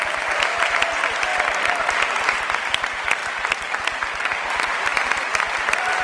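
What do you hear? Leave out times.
Basketball crowd in a gymnasium clapping steadily: a dense patter of claps from the stands, with faint voices mixed in.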